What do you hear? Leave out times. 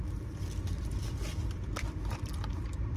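Steady low rumble inside a car.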